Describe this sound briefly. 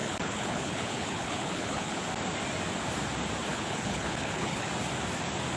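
Flooded mountain river running fast and muddy: a steady, even rush of churning water.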